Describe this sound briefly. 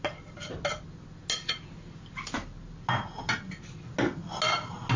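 Metal spoon scraping and clinking against a ceramic bowl while thick batter is scraped out.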